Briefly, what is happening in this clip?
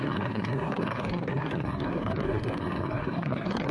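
Loud, steady rushing and buffeting wind noise on a phone microphone, from a fan's airstream blowing across it.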